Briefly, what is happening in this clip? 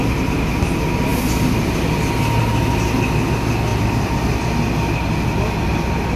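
XPT diesel-electric train pulling away slowly, its diesel power car running with a steady rumble and a constant high whine as the stainless-steel carriages and power car roll past.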